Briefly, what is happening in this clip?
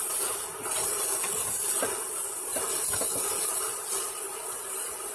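Kitchen tap running a steady stream of cold water into a stainless steel sink while cooked pasta is rinsed under it. A few short knocks and clinks break in now and then.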